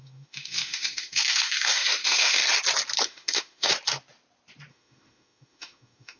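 Trading card packaging crinkling and tearing for about three seconds, then a couple of sharper rustles and a few small clicks as the cards are handled.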